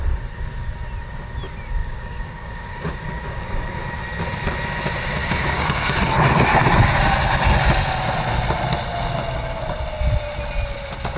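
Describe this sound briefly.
Razor E150 electric scooter refitted with an E-flite Power 160 brushless RC-plane motor on 8-cell LiPo batteries, approaching and passing at speed.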